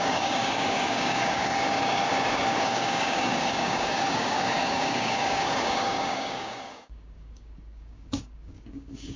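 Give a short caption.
Hair dryer blowing steadily with a constant whine, heating a phone's back plate to soften the adhesive underneath.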